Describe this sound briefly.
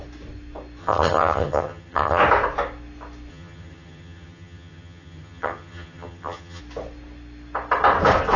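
Handling noises from work in a car's engine bay: three short bursts of clattering and knocking.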